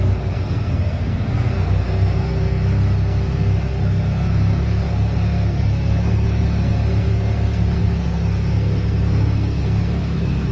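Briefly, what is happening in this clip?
Vehicle engine running steadily close by while driving slowly along a gravel road.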